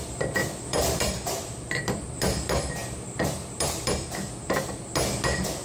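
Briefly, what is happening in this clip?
Hammer blows on a drift, tapping a quarter-inch-thick steel sprocket down onto its tight-fitting steel hub.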